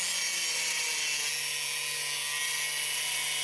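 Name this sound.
power tools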